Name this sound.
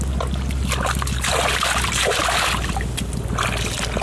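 wading in mud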